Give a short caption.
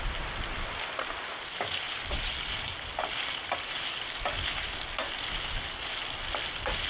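Food frying and sizzling, with scattered sharp crackles.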